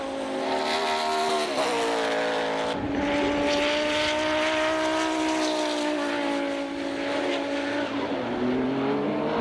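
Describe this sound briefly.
Turbocharged five-cylinder engine of an Audi 200 quattro race car running hard. Its pitch climbs through the gears and drops at each shift or lift, again and again, as the car laps the circuit.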